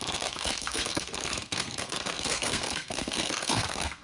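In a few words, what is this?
packaging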